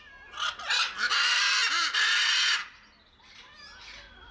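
Macaw squawking: a short harsh call, then a long loud rasping squawk of about a second and a half, followed by fainter calls near the end.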